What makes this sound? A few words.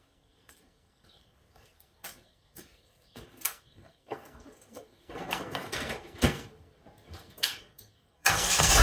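tractor engine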